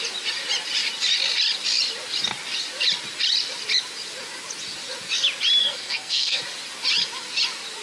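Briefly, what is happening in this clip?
Birds chirping.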